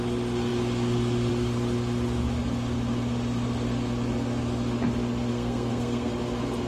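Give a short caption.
Top-load washing machine running with its drum turning under a heavy wet blanket.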